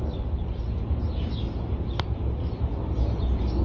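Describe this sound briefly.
Cats chewing raw chicken, making small wet clicks, with the short chirps of small birds throughout and a steady low hum.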